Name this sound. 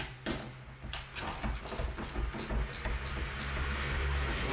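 engine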